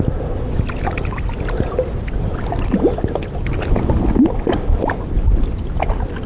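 Light splashing, trickling and plinking of water as a hand dips into a shallow creek to take hold of a small brook trout, with a cluster of short plinks and splashes in the middle.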